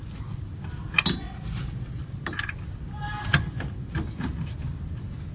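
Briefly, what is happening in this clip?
Small metal clinks and light rattles of a hub nut and socket being fitted by hand onto a car's rear wheel hub spindle. There are two sharper, ringing clinks.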